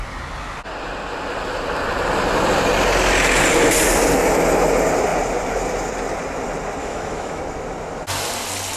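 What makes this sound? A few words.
traffic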